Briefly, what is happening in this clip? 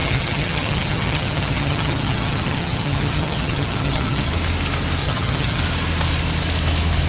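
Steady rain falling, with scattered drops ticking, over a steady low hum.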